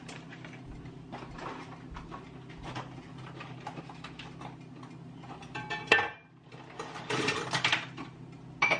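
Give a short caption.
Kitchen clatter of dishes, pans and utensils: scattered clinks and knocks.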